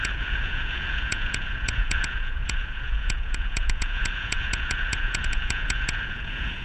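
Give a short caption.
Wind rushing and buffeting over a bike-mounted camera during a fast road-bike descent, with a steady high whir and scattered sharp ticks from the bike over the road surface.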